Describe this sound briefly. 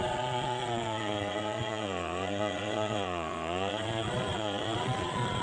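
Two-stroke chainsaw making a felling cut at the base of a large bendo tree trunk.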